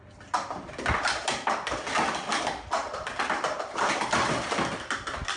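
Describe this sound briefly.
Plastic sport-stacking cups being stacked up and down fast on stacking mats by two people at once: rapid clicking and clattering of cups hitting each other and the mat.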